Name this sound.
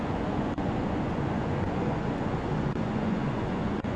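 traffic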